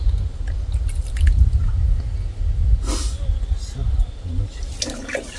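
Small water sounds at a stone spring basin: drips and splashes with a few light clicks over a low rumble, and a short rush of noise about three seconds in.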